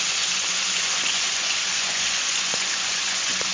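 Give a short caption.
Floured pejerrey fillet strips wrapped around olives deep-frying in a pan of hot oil: a steady sizzle.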